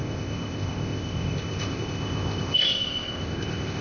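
Steady low hum of a running motor vehicle or nearby road traffic, growing louder near the end, with one short sharp high ping about two and a half seconds in.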